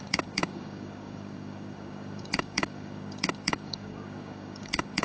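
Computer mouse button double-clicked four times, each a quick pair of sharp clicks, opening folder after folder.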